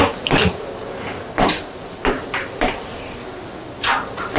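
Chalk on a chalkboard: about six short, sharp taps and scrapes, spaced irregularly, as lines and marks are drawn.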